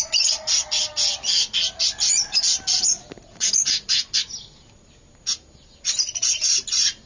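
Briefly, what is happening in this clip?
Small pet parrots chattering in quick high bursts that come and go, mixed with a few short, steady whistled notes and one note that rises and falls.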